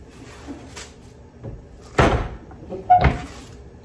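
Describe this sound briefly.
Wooden tortilla press worked by hand.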